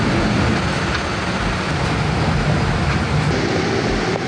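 Airline catering high-loader truck running at the aircraft: a steady mechanical drone from its engine and lift machinery, with a couple of faint clicks.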